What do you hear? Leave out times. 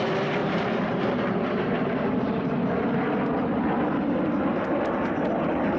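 Kawasaki C-1 military transport's two Pratt & Whitney JT8D turbofan jet engines, loud and steady as the aircraft flies past overhead.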